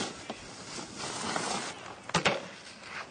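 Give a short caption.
Snowboard hitting and sliding across a terrain-park box or rail: several sharp knocks.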